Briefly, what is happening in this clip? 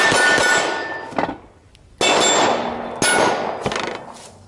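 Pistol fired in several quick strings of shots, each string starting suddenly and trailing off in echo, with steel targets ringing after the hits.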